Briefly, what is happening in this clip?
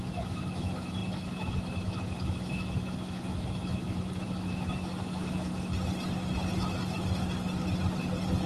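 Tracked rice combine harvester running steadily as it cuts the paddy, its engine a constant hum with a steady low tone, growing gradually louder as the machine draws closer.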